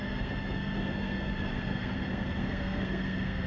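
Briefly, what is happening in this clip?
Suzuki Hayabusa GSX1300R's inline-four engine running at a steady highway cruise, holding one engine speed with no revving, with wind rushing over the microphone.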